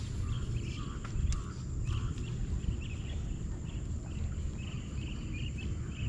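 Waterside ambience: a steady high insect drone with short chirps repeated about twice a second, over a low rumble.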